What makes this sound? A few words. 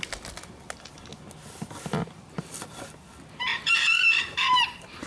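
rooster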